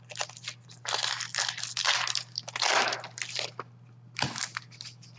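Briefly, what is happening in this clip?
Hockey card pack being torn open and handled.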